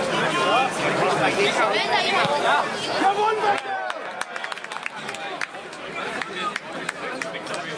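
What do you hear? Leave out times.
Many voices shouting and chattering over one another: football players calling on the pitch and spectators talking.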